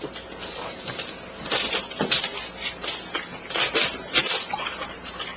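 A pug crunching and chewing food, with short clusters of sharp crunches from about one and a half seconds in.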